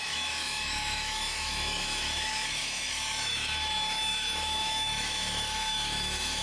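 Cordless orbital polisher with a foam pad running at a steady speed against car paint: a steady motor whine and hum, swelling slightly as the pad is moved over the panel.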